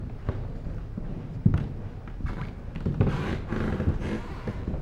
walk, wooden floor and sonic scape at Museen Dahlem, "Probebühne 1", sounds of paper, small talks
19 May 2013, 16:04